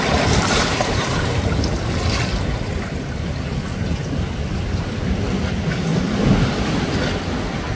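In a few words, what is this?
waves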